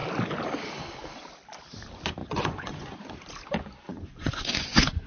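Kayak paddle splashing in the water, with scattered knocks against the kayak's hull and wind on the microphone.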